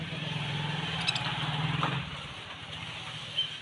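A low, steady engine-like hum, loudest in the first two seconds and then easing off, with a faint bird chirp near the end.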